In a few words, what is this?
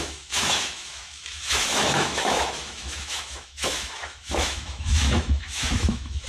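footsteps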